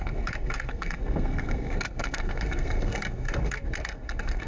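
A car being driven, heard from inside the cabin: a steady low engine and road rumble, with frequent irregular clicks and rattles, several a second.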